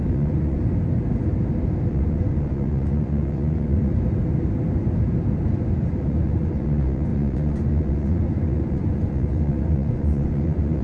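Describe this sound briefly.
Steady cabin roar inside an Airbus A321 airliner on its descent to land: engine and airflow noise, heavy and low, with a faint steady hum above it.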